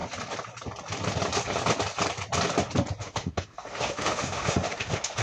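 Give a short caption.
Crinkly plastic food packaging rustling and crackling as packages are pushed down into a plastic bucket, with scattered small taps and knocks.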